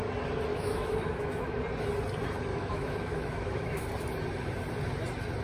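Alstom Metropolis M5 metro train running between stations, heard from inside the car: a steady rumble of wheels on the track with a faint steady hum that fades out in the second half.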